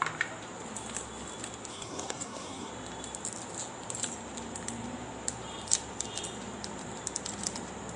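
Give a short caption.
A Dairy Milk chocolate bar being snapped into pieces that drop into a steel bowl, with its foil and wrapper crinkling.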